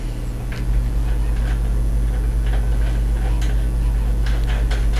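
Light metal clicks and ticks, a few a second and irregular, as a charging die body is screwed by hand onto a powder measure, over a steady low hum.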